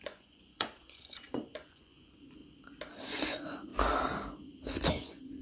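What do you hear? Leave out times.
Someone biting and chewing hard, crunchy chunks close to the microphone.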